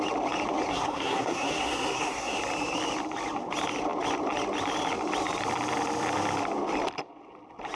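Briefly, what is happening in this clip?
Radio-controlled car driving over pavement with the camera riding on it. A motor whine wavers up and down with the throttle over a rough rush of tyre and wind noise.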